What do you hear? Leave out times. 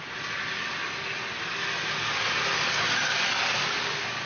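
A motor vehicle passing on the road.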